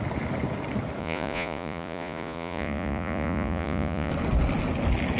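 Steady low rumble of idling vehicles, with two dull low thumps near the end.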